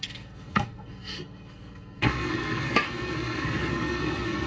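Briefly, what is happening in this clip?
A few sharp knocks and clinks.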